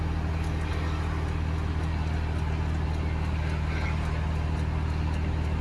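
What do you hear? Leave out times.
Mercedes-Benz 1113 truck's turbocharged six-cylinder diesel engine running at a steady cruise, heard from inside the cab as a deep, even drone with road noise.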